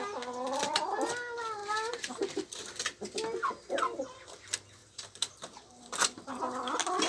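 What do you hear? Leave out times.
A flock of hens with a rooster clucking and giving drawn-out, wavering calls while feeding, with many sharp taps of beaks pecking at the floor and feeder.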